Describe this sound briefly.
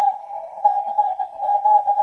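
Morse code (CW) from the Point Reyes coast stations KPH, KFS and KSM on an Icom IC-R8500 shortwave receiver. A single steady tone is keyed on and off over a narrow band of static hiss.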